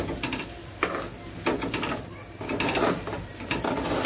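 A steel spoon stirring thick masala gravy in a metal kadai, mixing in fresh yogurt. It gives a series of uneven scrapes and clinks against the pan.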